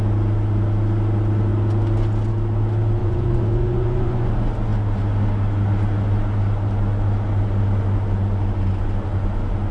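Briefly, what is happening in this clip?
1967 Chevrolet's V8 engine and road noise at a steady cruising drone.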